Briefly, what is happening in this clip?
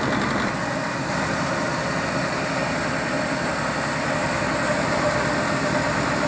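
Flour mill (chakki) grinding machinery running with a loud, steady mechanical drone.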